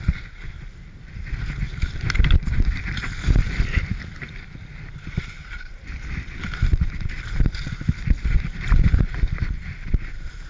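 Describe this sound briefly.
Skis running and turning through deep powder snow, a continuous rushing hiss with irregular low thumps and a few sharp knocks as the skier rides over bumps.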